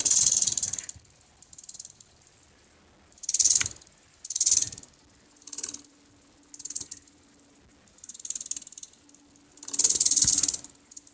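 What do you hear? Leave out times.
Small hobby RC servo whirring in short, jerky moves.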